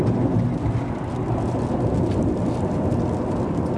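Steady low rumble of road and engine noise inside a car's cabin at highway speed.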